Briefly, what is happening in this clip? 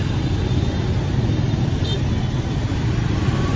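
Car driving in city traffic: a steady low rumble of engine and road noise.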